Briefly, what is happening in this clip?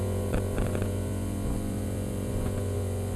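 A steady electrical hum under faint room noise, broken by two short flurries of sharp thuds from gloved punches landing.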